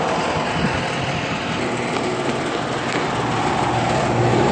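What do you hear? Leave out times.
A 2007 Rheem Classic 13 SEER 2.5-ton central air conditioner's outdoor unit running, which the owner calls shaky. Its compressor makes a steady hum under the even rush of the condenser fan.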